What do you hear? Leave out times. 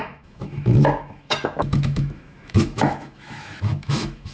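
Knife chopping on a wooden cutting board.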